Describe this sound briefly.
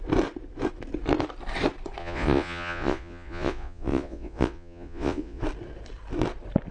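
Shaved ice mixed with milk powder being bitten and chewed close to a clip-on microphone.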